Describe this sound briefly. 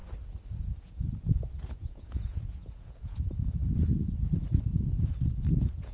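Footsteps on a dry, gritty dirt path, an uneven run of low thuds and scuffs.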